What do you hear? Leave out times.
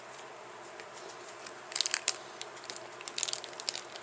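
Thin plastic tray of a DIY candy kit crinkling and clicking under fingers as pieces are worked in it.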